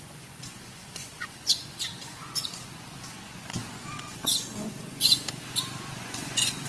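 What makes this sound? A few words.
animal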